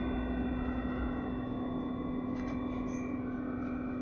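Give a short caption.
Cabin sound of a BKM 321 trolleybus under way: a steady electrical hum from its equipment, holding one pitch over a low road rumble.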